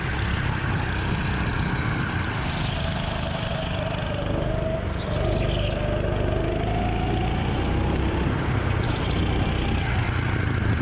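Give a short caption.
Go-kart engine running hard, its pitch falling and rising again several times as engine speed drops and picks back up, over a steady rushing noise.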